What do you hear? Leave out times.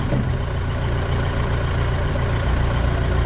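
Small forklift's engine running.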